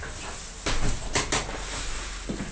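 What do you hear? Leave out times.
Footsteps and irregular knocks and clicks of people moving through a small boat cabin with wooden floorboards.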